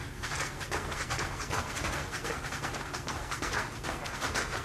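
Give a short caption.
Beaded moccasin boots tapping and scuffing on a foam play mat as heel-and-toe dance steps travel backwards.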